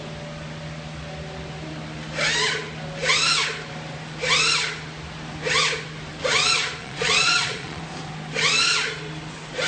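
Gantry motors of a small cement 3D printer whining in eight short bursts as the print head moves, each rising then falling in pitch, over a steady low hum from the machine.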